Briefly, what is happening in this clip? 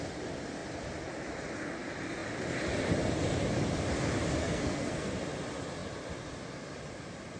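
Surf from a long-period ocean swell on a sandy beach.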